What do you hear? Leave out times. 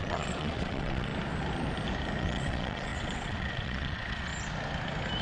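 A motor scooter passes close by.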